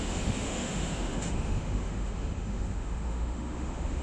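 Steady rushing outdoor noise of wind on the microphone and street traffic, with one sharp click about a second in.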